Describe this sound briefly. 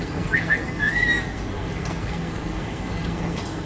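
Water trickling steadily into an aquarium.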